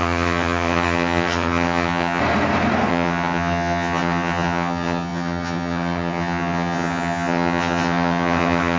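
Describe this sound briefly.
Farm tractor's diesel engine running steadily while it works a front loader, its pitch rising and falling as the throttle changes.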